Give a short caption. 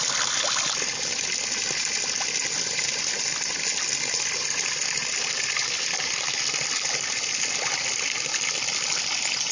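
Pond water splashing and trickling.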